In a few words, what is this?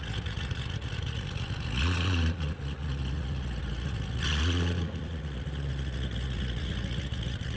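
car engine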